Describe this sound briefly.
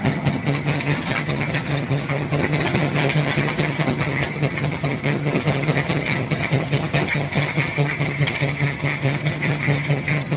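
Stone crusher running with a steady engine drone.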